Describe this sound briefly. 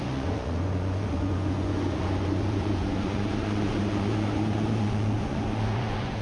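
Outboard motor running steadily at speed as a boat planes across open-ocean chop, its low hum mixed with the rush of wind on the microphone and water from the wake.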